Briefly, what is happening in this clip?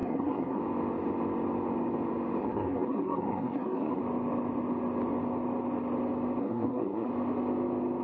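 Motorboat engine running at speed, a steady drone whose pitch shifts a few times, over rushing water and wind.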